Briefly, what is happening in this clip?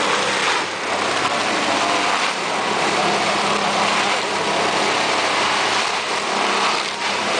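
Tractor engine running under load driving a Tortella TP13 PTO shredder that chops palm fronds and branches: a steady engine hum under a loud, even rush of shredding noise, with a few brief sharp knocks as pieces are struck.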